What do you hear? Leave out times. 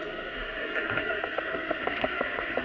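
Underwater sound picked up by a submerged camera in a lake.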